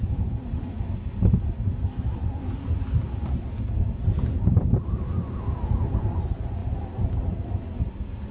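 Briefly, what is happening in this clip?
Wind buffeting the microphone.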